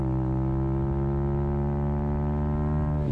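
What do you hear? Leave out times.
Apollo RFZ 125cc pit bike's single-cylinder four-stroke engine running hard at high revs under the rider.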